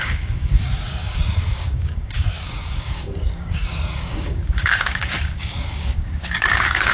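Aerosol spray-paint can spraying in about six short hissing bursts, each a second or so long, with brief pauses between them. Wind rumbles on the microphone underneath.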